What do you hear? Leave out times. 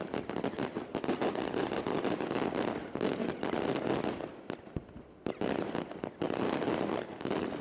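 Maltese daylight fireworks battery: rapid, dense volleys of bangs and crackling reports from shells bursting overhead, with a few brief lulls.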